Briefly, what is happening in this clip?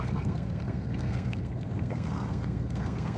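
Steady low rumble of the open river air, with faint splashes and small clicks of water scattered through it.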